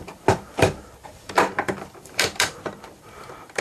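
Hard plastic clacking and knocking as 3D-printed blaster parts are handled and the hopper is fitted on: a handful of sharp, irregular clacks over a few seconds.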